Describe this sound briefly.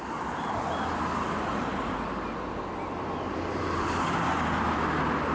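Road traffic passing close by: car engines and tyres on the road, one vehicle after another.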